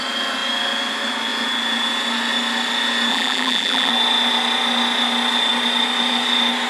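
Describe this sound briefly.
Electric meat grinder running steadily as it grinds garlic cloves: a motor hum with a high whine.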